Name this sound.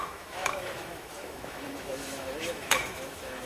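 skittles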